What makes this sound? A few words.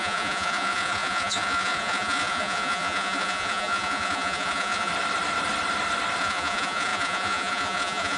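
DTF printer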